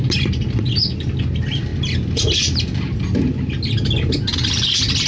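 Budgerigars squawking and chattering in short, scratchy calls, thickest about two and a half seconds in and again around five seconds.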